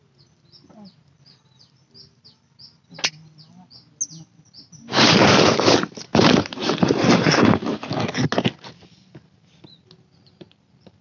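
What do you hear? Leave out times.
Small birds chirping in short repeated high calls, with a few sharp clicks from a hand-held key-cutting tool.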